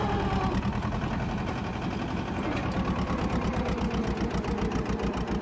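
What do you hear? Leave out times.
Mahindra 255 DI tractor's two-cylinder diesel engine running under load as the rear wheels dig through wet sand, its firing pulses steady.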